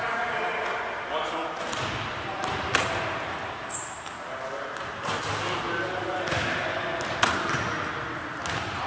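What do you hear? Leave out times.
Basketballs bouncing on a hardwood gym floor and knocking sharply at intervals, heard in a large hall, with people's voices talking throughout.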